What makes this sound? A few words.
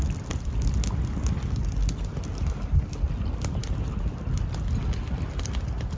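cry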